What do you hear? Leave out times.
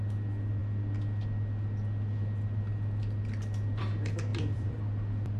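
Steady low mechanical hum of kitchen machinery.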